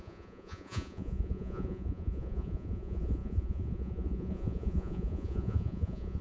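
Subway train heard from inside the car: a short sharp hiss or clunk about a second in as the doors shut, then a steady low rumble as the train pulls out and runs.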